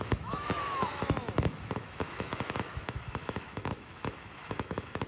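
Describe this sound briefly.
Fireworks display: aerial shells bursting with dense, rapid crackling and pops.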